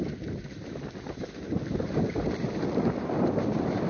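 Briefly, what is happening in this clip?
Wind buffeting the microphone while sliding fast down a groomed ski slope, with the scrape of edges on packed snow swelling and easing with each turn.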